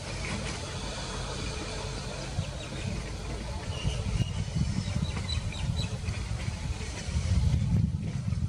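Airbus A350's Rolls-Royce Trent XWB jet engines rumbling low as the airliner rolls along the runway, growing louder from about three and a half seconds in.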